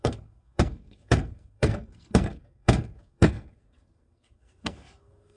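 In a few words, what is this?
hatchet hammering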